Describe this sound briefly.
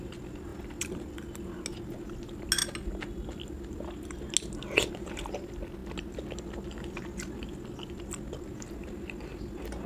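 Close-miked eating: chewing and biting food.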